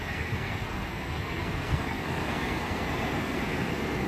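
Small waves breaking and washing up a sandy shore, with wind rumbling on the microphone.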